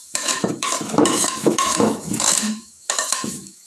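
Spoon scraping and knocking against a bowl as khoya is scraped off it into a pot of grated carrot halwa: a quick run of scrapes and clinks, with a short pause near the end.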